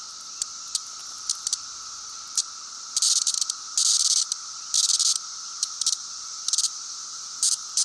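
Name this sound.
cicada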